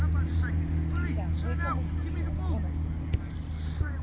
Reading Rd, Reading, UK - Woodcote and Stoke Row FC
Pre-season inter-club friendly match between Woodcote and Stoke Row FC main team and their reserve team played on the village green. Recorded using a Jecklin disk with two Sennheiser 8020s on a Sound Devices SD788T.